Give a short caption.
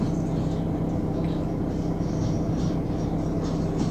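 Long container freight train rolling steadily past a level crossing, heard from inside a car's cabin: an even rumble and hum with faint, irregular clicking.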